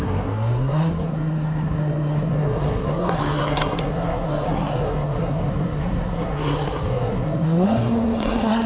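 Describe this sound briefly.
Infiniti G35 coupe's 3.5-litre VQ V6 running through a loud straight-piped aftermarket exhaust, heard from inside the cabin while driving.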